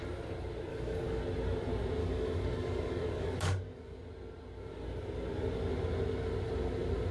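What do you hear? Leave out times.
LIRR M7 railcar toilet flushing.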